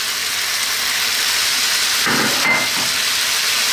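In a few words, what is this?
frying food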